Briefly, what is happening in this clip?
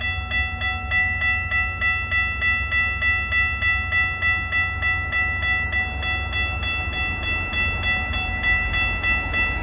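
A railway warning bell ringing steadily in quick, even strokes over the low rumble of a Metra bilevel commuter train.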